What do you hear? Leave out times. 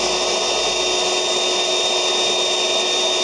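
Vacuum cleaner motor running steadily as a blower, pushing air through a hose into a plastic-film inflatable sculpture, with a constant whine.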